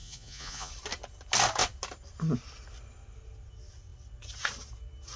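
A paper trimmer cutting paper in one quick swipe of the blade, a short scraping swish about a second in, with quieter rustles and taps of paper handling around it.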